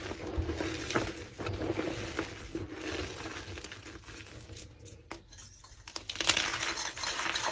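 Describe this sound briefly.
Reformed gym chalk crumbled and crushed by hand: a dense, uneven crackle of small crunches and clicks as the pieces break apart and powder falls.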